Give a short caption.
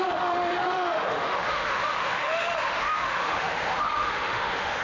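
Live sound of a basketball game in an arena: sneakers squeaking on the hardwood court and the ball bouncing, over the voices of players and crowd in a large hall.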